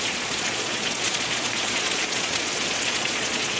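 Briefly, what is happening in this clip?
Heavy rain falling, a steady dense hiss of drops.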